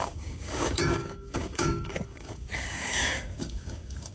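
Two sharp metallic clinks, a little under a second apart, each with a brief ring, from a torque wrench and 36 mm socket on a car's front axle nut, with smaller clicks and a faint rustle between.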